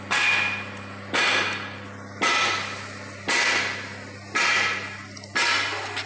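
Six evenly spaced metal-on-metal strikes, about one a second, each ringing out briefly, over a steady low hum.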